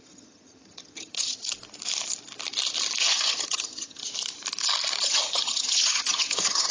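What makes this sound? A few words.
foil wrapper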